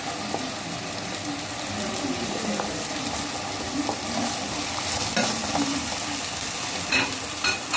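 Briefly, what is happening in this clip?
Onion, green pepper and garlic sizzling in oil in a steel pot while a wooden spoon stirs them.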